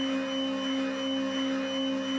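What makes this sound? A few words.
CNC mill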